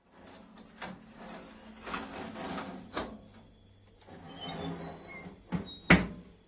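Metal baking trays scraping and clattering onto an oven rack, then the oven door shutting with two sharp knocks near the end, the second the loudest.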